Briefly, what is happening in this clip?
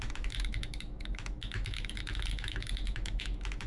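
Continuous typing on a Mode Loop TKL mechanical keyboard with stock-lubed Obscura switches, a carbon fiber plate and GMK keycaps.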